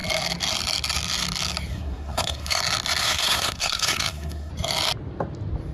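Wooden rolling pin rolled back and forth over whole seeds and chili flakes on a flat stone slab, crushing them with a gritty scraping in several strokes. The scraping stops about five seconds in.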